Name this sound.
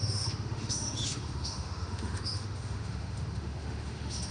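monkey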